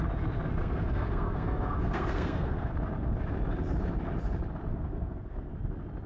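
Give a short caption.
Steady low background rumble with a few faint clicks and taps.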